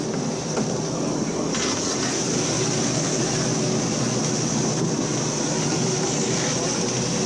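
Lobster boat's engine running steadily, with a few sharp knocks as wire lobster traps are handled on deck early on and a high hiss that grows louder about one and a half seconds in.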